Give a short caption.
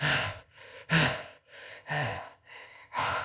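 A man breathing hard after finishing a long set of burpees.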